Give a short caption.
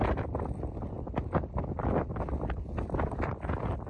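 Wind buffeting the microphone in gusts: a loud, rough rush with no steady tone, easing briefly a few times.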